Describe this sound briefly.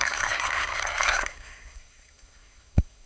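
Air bubbles rushing past an underwater camera housing during an ascent.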